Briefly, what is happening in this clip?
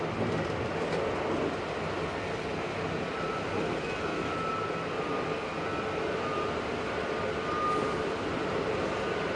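Narrow-gauge diesel railcar heard from inside the driver's cab while under way: a steady running noise of engine and wheels on the rails.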